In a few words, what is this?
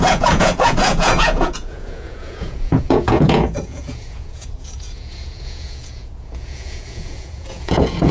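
hacksaw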